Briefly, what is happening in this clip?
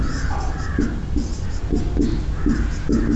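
Marker pen writing on a whiteboard: a run of short scratchy strokes and light taps as letters are written.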